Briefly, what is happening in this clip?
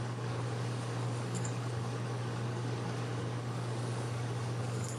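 Steady low hum and hiss of room noise, with faint scuffling and a few small sharp clicks as two kittens wrestle on a person's jeans-covered lap.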